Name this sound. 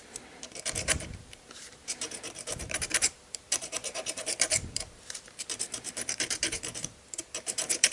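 file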